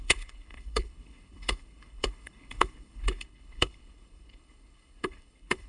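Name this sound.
hammer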